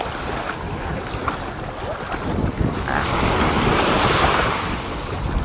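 Small waves washing up a pebbly shore. One wave surges up with a rising hiss about three seconds in, then fades. Wind rumbles on the microphone.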